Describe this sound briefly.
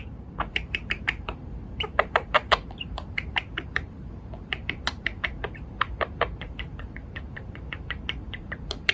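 Budgerigar chattering: irregular runs of quick clicks mixed with a few short chirps.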